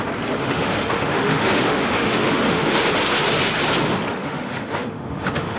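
Hydraulic excavator demolishing a building: a continuous din of crashing, cracking and crunching as walls give way and debris falls, easing off slightly near the end.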